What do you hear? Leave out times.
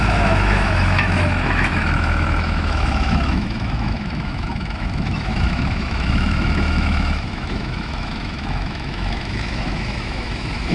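Diesel farm tractor engines working hard to haul a loaded trailer through soft sand, a deep steady drone.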